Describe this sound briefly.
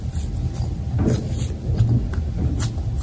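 Food-preparation handling sounds: scattered light clicks, taps and scrapes of utensils and hands, over a steady low hum.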